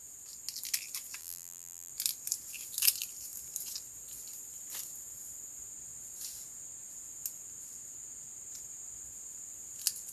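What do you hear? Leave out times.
Someone eating a crunchy snack close to the microphone: scattered crunches and clicks of biting and chewing. Underneath runs a steady high insect drone.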